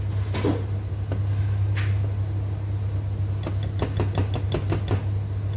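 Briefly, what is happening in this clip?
Wire whisk stirring thick batter by hand, clicking against the side of the bowl. There are a few single clicks.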